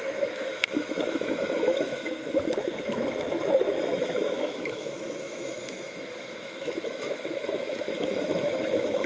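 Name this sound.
underwater bubbles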